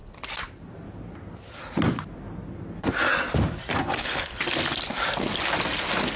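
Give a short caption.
Clicks and knocks in a small room.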